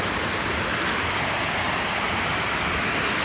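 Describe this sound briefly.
Steady rush of a rocky creek's white water.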